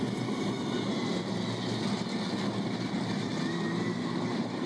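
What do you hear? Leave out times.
Several Super Rod speedway cars' engines running together as the pack rolls around the dirt track, a loud, steady engine sound, with engines rising in pitch in the later part.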